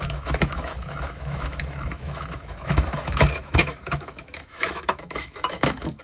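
Hand-cranked die-cutting machine pressing a die and paper through its rollers, with a low rumble and irregular clicks and knocks from the plates.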